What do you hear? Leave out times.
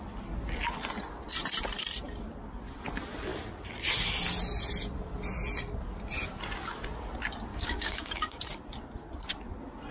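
Aerosol spray-paint cans hissing in repeated bursts as paint goes onto a train car's metal side.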